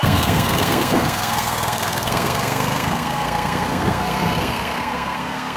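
Small single-cylinder petrol engine of a homemade go-kart running, starting abruptly about a quarter second in and revving as the kart pulls away.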